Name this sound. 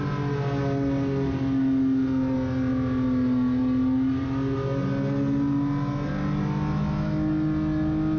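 car engine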